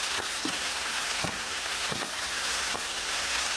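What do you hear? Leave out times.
Consumer 200-gram fireworks going off in a continuous barrage.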